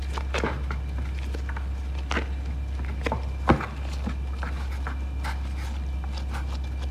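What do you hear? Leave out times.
Gloved hands kneading bread dough in a bowl: irregular soft squishes, slaps and rubbing of the dough.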